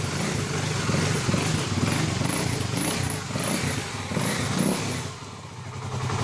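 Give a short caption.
Kawasaki KLX250S single-cylinder four-stroke engine, freshly rebuilt with a 300 big bore kit, running and warming up after its first start.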